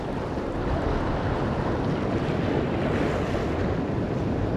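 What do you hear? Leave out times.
Sea surf washing against rocks, rising and falling in slow swells, with wind buffeting the microphone.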